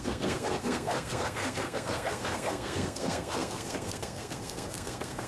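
A cloth rag wiped back and forth across a work table top: a quick, irregular series of rubbing strokes, several a second, that clean dust off the surface.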